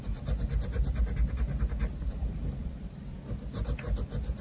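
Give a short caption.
Coloured pencil scratching on paper in quick, continuous shading strokes, faint and close, with a few soft knocks.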